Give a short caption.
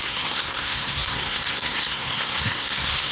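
Lamb chops sizzling in a frying pan on a portable gas canister stove: a steady crackling hiss dotted with fine spits and pops.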